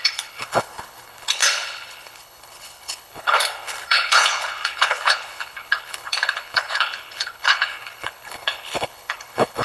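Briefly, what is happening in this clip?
Steel parts of a fork hand truck's removable rear handle and its snap pins being handled and repositioned: irregular metal clinks, rattles and knocks against the steel frame.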